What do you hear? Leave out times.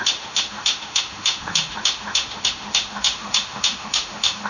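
Homemade magnet engine rig running.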